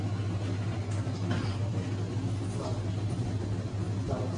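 A steady low mechanical hum with a few faint clicks and knocks over it.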